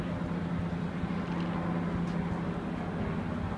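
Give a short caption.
An idling engine's steady low hum over an even rushing street noise.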